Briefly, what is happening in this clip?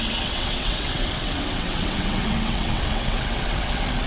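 Railway engines standing at a station.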